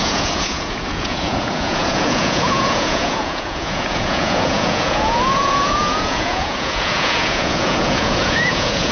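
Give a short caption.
Black Sea surf on a pebble beach.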